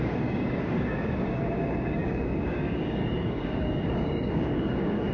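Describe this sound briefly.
New York City subway train moving through the station: a steady heavy rumble of wheels on rail.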